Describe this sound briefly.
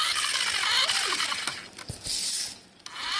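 Electric motor and gears of a toy remote-control car whining as it drives, the pitch rising and falling as it speeds up and slows down.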